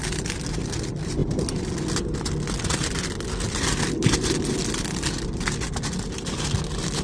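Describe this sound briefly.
Clear plastic film on a diamond painting canvas crinkling and rustling as it is lifted and pressed back down, smoothed with a plastic straightening tool to push out air bubbles, with many small crackles.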